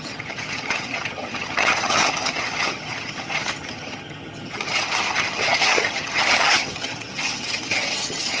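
Parcel packaging rustling and crinkling as it is opened by hand, with a few sharp clicks.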